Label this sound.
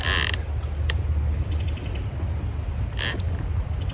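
spoon scraping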